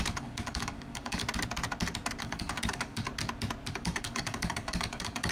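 Rapid typing on a computer keyboard: a fast, uneven run of key clicks that stops abruptly near the end.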